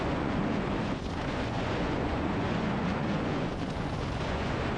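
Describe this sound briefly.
Heavy wind rushing over an action camera's microphone as a snowboard runs fast down a groomed piste, mixed with the scrape of the board on the hard snow.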